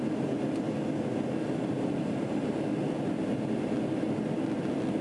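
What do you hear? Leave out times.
Steady drone of jet engines and rushing air inside an airliner cabin, heard from a window seat beside the wing during the climb after takeoff. The level holds even, with no changes in pitch.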